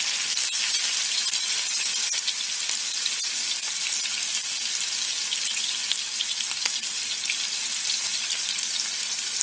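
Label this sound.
frying food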